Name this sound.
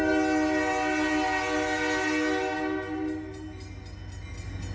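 train horn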